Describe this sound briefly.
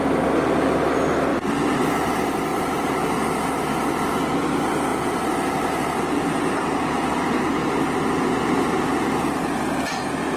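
Horizontal directional drilling rig running loud and steady, its engine and drive working without a break.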